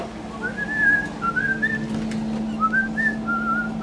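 A person whistling a short, wavering tune in a run of little phrases, starting about half a second in, over a steady low hum.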